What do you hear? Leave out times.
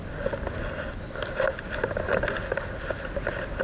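Spinning reel being cranked.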